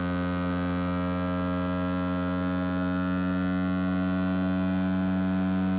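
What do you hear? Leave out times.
Ninja FreshVac battery-powered handheld vacuum pump running with a steady, even motor hum, drawing the air out of a sealed single-serve blender cup.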